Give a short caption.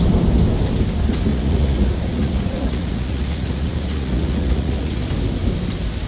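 Thunderstorm.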